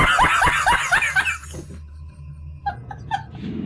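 A man laughing hard in a quick run of rhythmic ha-ha bursts that breaks off after about a second and a half. A few short high sounds come about three seconds in.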